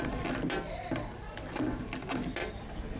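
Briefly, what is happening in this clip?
Irregular clicks and taps from an analog multimeter and its test leads being handled, with probe tips and lead plugs knocking on the meter's plastic case.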